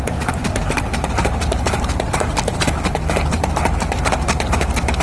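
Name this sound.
horse hooves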